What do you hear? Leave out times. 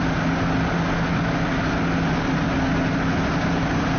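Automatic car wash tunnel machinery running: a loud, steady mechanical hum over an even hiss.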